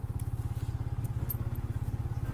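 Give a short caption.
Motorcycle engine running steadily on a rough dirt footpath, with scattered sharp clicks and rattles.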